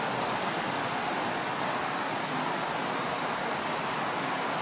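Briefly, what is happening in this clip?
Rain falling in a steady downpour, an even hiss with no distinct drops.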